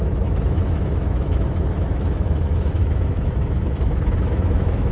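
Light delivery truck's diesel engine running at low revs while the truck is manoeuvred into reverse, a steady low rumble with a couple of faint clicks.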